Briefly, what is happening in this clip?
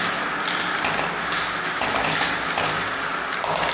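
Glass marbles and plastic balls rolling and clattering around a plastic swirl-funnel bowl of a marble run and dropping into a tray of balls below: a continuous dense rattle of many small clicks and taps.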